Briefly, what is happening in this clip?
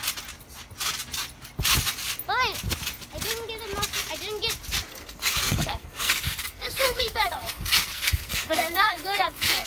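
Children bouncing on a trampoline: dull thuds of landings and knocks from a handheld phone being jostled, with short wordless shouts and calls from the kids.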